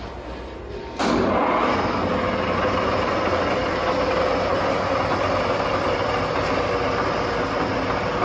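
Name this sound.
lathe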